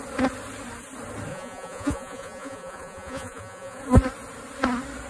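A honey bee colony buzzing steadily around its opened nest. A few brief louder sounds break through the hum, the loudest about four seconds in.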